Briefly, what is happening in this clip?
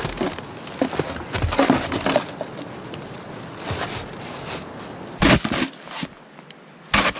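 Plastic snow shovel crunching and scraping through packed snow and over conifer boughs, with a few sharp knocks.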